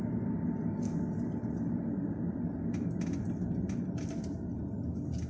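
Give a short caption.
Road and engine noise heard inside a moving car's cabin.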